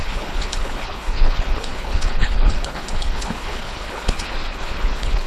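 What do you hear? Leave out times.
Scattered, irregular clicks of a computer mouse and keyboard as a photo editor works, over a steady low rumble.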